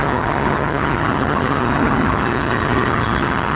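Steady wind and road noise from a superbike ridden at highway speed, the engine running under a constant rush of wind.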